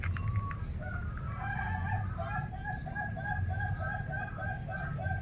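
A chicken calling in a steady run of about a dozen clucks, roughly three a second, cut off abruptly near the end.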